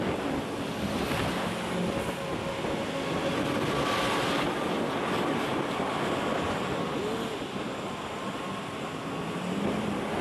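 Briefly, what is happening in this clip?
Wind rushing over a moving cyclist's camera microphone, with city traffic underneath.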